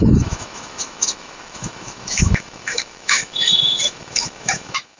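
Hand tools working over metal engine parts: a run of short, sharp scraping and scratching strokes, with two dull knocks and a brief high squeak about halfway through.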